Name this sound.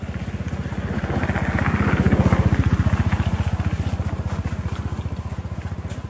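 engine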